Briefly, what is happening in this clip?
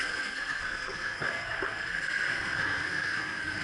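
Windsurf board planing over choppy sea: water rushing and chop slapping against the hull, with wind buffeting the camera and a steady high hiss.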